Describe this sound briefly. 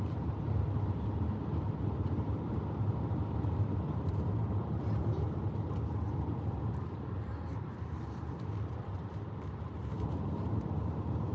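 Steady low rumble of road and engine noise inside a car cabin at highway speed.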